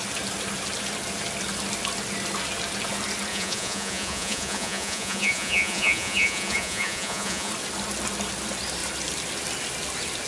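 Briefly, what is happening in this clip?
Small birds chirping over a quiet background.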